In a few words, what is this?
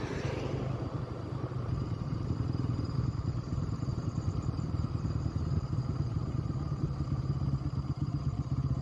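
motorcycle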